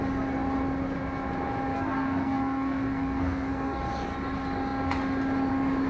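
A car ferry's engines and machinery running: a steady drone with a constant hum over a low rumble. A single sharp click about four and a half seconds in.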